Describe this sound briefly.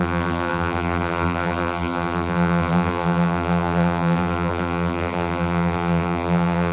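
MTR A-train electric multiple unit running at speed, heard from inside the carriage.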